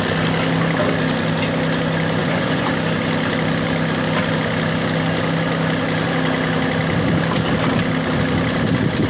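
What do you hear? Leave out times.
Yuchai YC15-7 mini excavator's diesel engine running steadily while it digs.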